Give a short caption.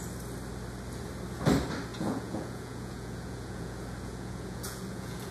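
Metal clicks and clunks from a saw-sharpening machine's file carriage and bar being worked back and forth by hand during setup.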